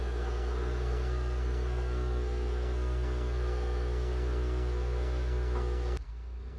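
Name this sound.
car engine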